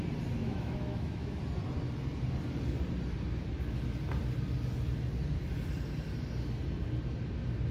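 Steady low background rumble of an indoor concourse, with a faint tick about four seconds in.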